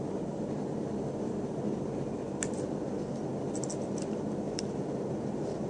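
Steady background room noise with a few faint, sharp metal clicks and ticks from a needle and fingers working at the coil of a rebuildable vape atomizer, one about two and a half seconds in and a short cluster a second later.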